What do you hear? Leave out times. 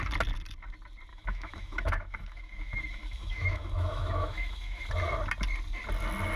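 Hobie 16 catamaran under sail, heard from a camera on its boom: a steady wind rumble on the microphone over water rushing and slapping along the hulls, with scattered knocks and clicks from the boat and rig.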